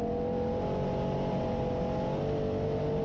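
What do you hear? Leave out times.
358 small-block V8 of a dirt Modified race car at racing speed, heard from inside the cockpit.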